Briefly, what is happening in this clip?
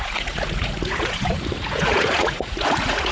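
Wind rumbling on the camera microphone, with splashing and scattered clicks and knocks as a small fish is reeled through shallow water and dragged up onto the stones.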